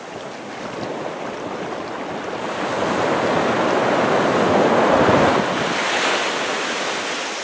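Small surf breaking and washing up the sand at the water's edge. The wash swells to its loudest about four and a half to five and a half seconds in, then eases back to a steadier hiss.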